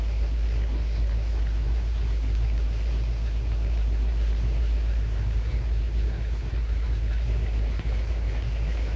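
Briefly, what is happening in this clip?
Motorboat under way: a steady low rumble of motor and wind.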